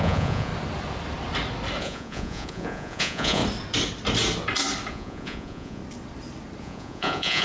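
Steel shelter frame knocking into place with one thump, then metal fixings clicking and clinking against the coated mild-steel frame as they are fitted by hand, with a busier stretch of rattling near the end.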